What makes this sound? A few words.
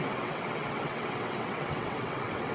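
waterfall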